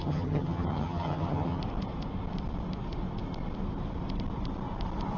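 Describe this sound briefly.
Steady road and engine rumble of a moving car recorded from inside by a dashcam.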